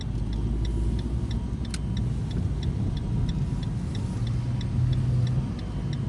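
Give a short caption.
Car cabin noise while driving: a steady low road and engine rumble.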